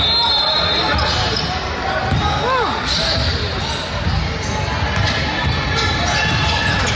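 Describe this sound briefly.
A basketball bouncing on a hardwood court, with chatter from spectators and players echoing in a large gym.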